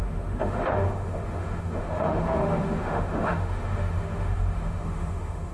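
Ride inside a 1963 Schlieren traction elevator car travelling up, with a steady low hum from the moving car. Three sharp clicks come through it, the loudest about half a second in. The hum eases near the end as the car comes to a stop at the floor.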